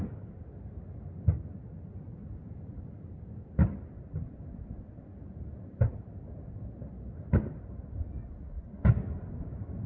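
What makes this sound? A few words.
fireworks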